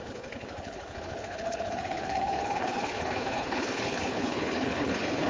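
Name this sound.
golf cart engine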